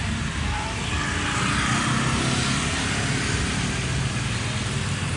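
Street traffic: a steady low engine rumble, with a vehicle passing by, swelling and fading about two seconds in.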